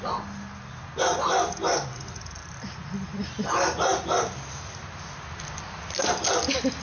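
A cat pushing a plastic cup with its head on a carpeted floor; about six seconds in the cup gives a sharp knock as it is tipped. Twice before that, a short burst of a voice.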